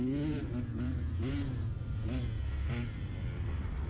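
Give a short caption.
Dirt bike engine heard from the bike itself during a harescramble race, its pitch repeatedly rising and falling as the rider works the throttle. Knocks and rattles from the rough trail run through it, with wind noise on the microphone.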